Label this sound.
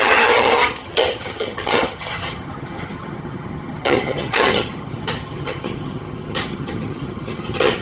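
human voice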